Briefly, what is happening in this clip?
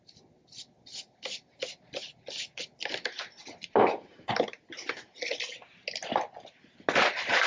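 Paper and art materials being handled on a wooden desk while working an art journal page: scattered small clicks and taps.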